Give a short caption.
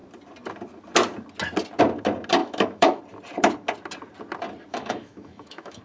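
Irregular clicks and small knocks of a metal ground clip being fitted by hand onto the metal frame beside a refrigerator's evaporator coil, a dozen or more sharp taps spread unevenly through the moment.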